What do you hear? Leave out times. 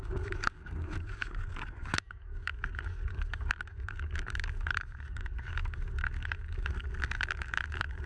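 Bicycle riding on a snow-covered road, heard from a camera mounted on the bike: a steady low rumble of wind and tyres with frequent sharp rattles and clicks.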